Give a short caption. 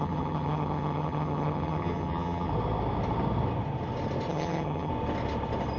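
Inside a 2004 Neoplan AN459 articulated transit bus, heard from the rear seats near its Caterpillar C9 ACERT inline-six diesel engine: the engine runs continuously, rising and falling in level, under a steady high whine.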